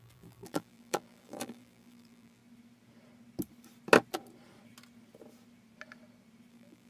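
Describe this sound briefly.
Small glass bottles and plastic spray pump tops being handled and set down on a tabletop: scattered clicks and knocks.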